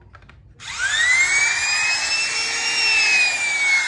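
Makita trimmer (small router) switched on about a second in, its motor running with a loud, high whine that rises in pitch for about two seconds and then slowly sinks.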